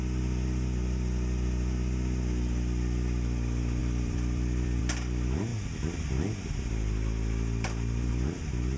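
Kawasaki Ninja ZX6R's inline-four engine with a slip-on exhaust idling steadily, then revved in short blips about six seconds in and again near the end. Two sharp clicks come just before the revving.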